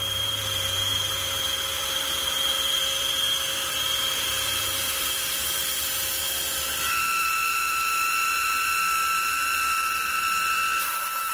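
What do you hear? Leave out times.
End mill on a Tormach PCNC 770 CNC mill cutting a large hole in a metal plate, with a steady high-pitched squeal from the cut.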